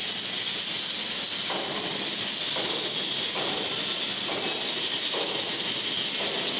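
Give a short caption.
Steady, loud hiss of a torch's gas jet on an automated cutting machine working a steel plate.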